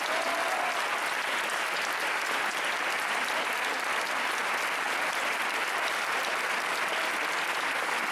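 Audience applauding, a dense steady clapping that neither builds nor fades.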